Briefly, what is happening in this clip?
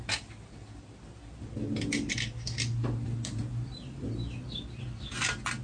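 Irregular sharp clicks and taps from handling a metal watercolour palette tin and its plastic half pans.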